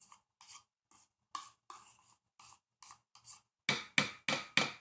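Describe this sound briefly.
Upturned plastic Greek yogurt cup being knocked to shake the yogurt out into a blender jar. Light, irregular taps come first.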